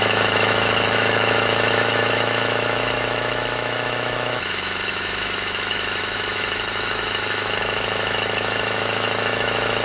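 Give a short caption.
A vehicle engine running with a steady hum.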